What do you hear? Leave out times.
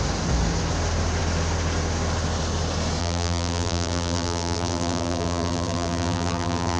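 Tractor engine running steadily under load, driving a wheat thresher through its power take-off shaft. A constant low engine hum sits under the dense, even noise of the threshing drum chewing through the fed-in wheat stalks.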